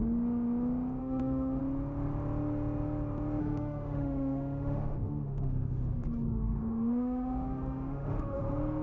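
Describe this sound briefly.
Corvette C6 Z06's 7.0-litre V8 pulling hard on track, heard on board.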